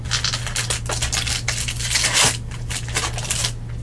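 Foil trading-card pack wrapper being torn open and crinkled in the hands: a run of crinkling rips, with one sharp, louder tear about two and a half seconds in.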